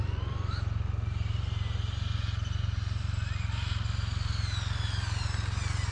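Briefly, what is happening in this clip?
Radio-controlled cars driving around, their motors whining up and down in pitch as they speed up and slow down, over a steady low rumble.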